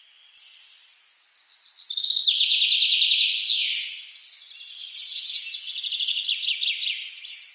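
Felt-tip marker squeaking and scratching on paper in quick back-and-forth colouring strokes, in two spells of a few seconds each, the first the louder.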